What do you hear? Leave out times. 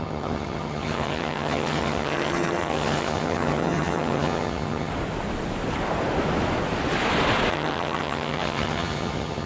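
Baltic Sea surf: waves breaking and washing onto a sandy beach one after another.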